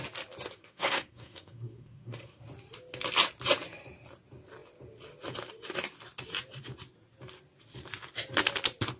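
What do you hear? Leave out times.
Hand whisk beating thick cupcake batter in a glass bowl: wet scraping and clicking strokes against the bowl, coming in bursts with short pauses between.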